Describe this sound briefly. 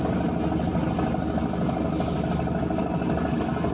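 Fishing trawler's engine running steadily at an even speed.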